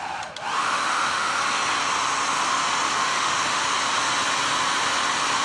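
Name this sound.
hair dryer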